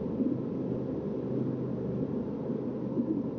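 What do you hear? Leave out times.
A steady, low rumbling drone with faint held tones over it and no beat, typical of an ambient sound-design bed.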